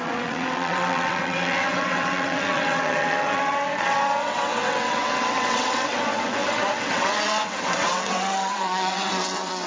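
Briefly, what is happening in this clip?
Several small race cars on a dirt and grass autocross track, engines revving hard, their pitch climbing and dropping again and again with gear changes and lift-offs as the cars pass.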